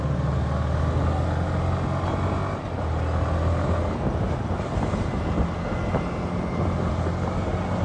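Motorcycle engine running steadily on the move, heard from on the bike over road noise. The engine note drops briefly about two and a half seconds in, then picks up again.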